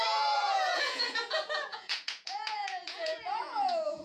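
A group of young children shrieking and cheering together as petals are thrown, followed by a quick run of hand claps about two seconds in, with the children's excited voices carrying on.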